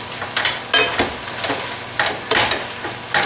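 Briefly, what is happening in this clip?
Shrimp sizzling in a simmering electric skillet of pasta and sauce, with steady frying hiss. A spatula scrapes and clacks against the pans several times as the shrimp are pushed out of a small frying pan and stirred in.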